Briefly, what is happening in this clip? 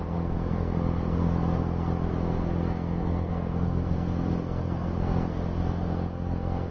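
Suzuki GSX-S125's single-cylinder four-stroke engine running under way.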